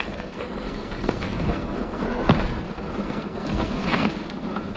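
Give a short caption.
Mountain bike riding fast down rocky singletrack: tyres rumbling and crunching over stone and gravel, with the bike rattling and clattering over rocks and wind rushing over the handlebar-mounted camera's microphone.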